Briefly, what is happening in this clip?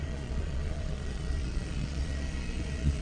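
Sweeper truck's engine idling with a steady low drone.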